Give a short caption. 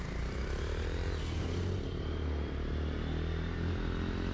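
Bajaj Pulsar NS200's single-cylinder engine under way, its pitch rising and falling several times as the rider works the throttle and gears, with steady wind rush on the microphone.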